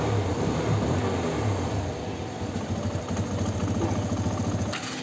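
TVS Apache RTR 160 BS6's fuel-injected single-cylinder engine idling unevenly, missing and jerking with its rpm not holding steady; the mechanic suspects a dust-clogged throttle body. The low engine rumble drops away about four and a half seconds in.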